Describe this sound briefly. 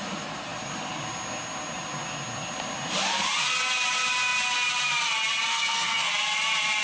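A BTU TCA62-6-72E48 conveyor belt furnace running under test: a steady mechanical whir with several humming tones that waver in pitch.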